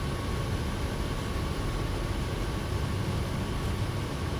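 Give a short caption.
Steady low rumbling background noise with a thin, steady high tone running through it; no distinct knocks or other separate sounds stand out.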